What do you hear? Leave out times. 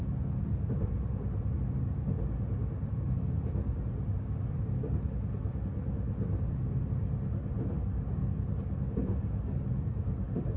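Interior running noise of a Fukui Railway F1000 low-floor tram travelling at speed: a steady low rumble of wheels on rail, with occasional faint knocks.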